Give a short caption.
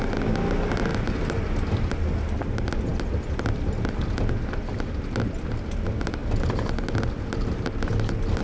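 Car driving over rough paddock ground, heard from inside the cabin: a steady low engine and road rumble with a rapid, irregular run of sharp knocks and rattles from the bumpy ground.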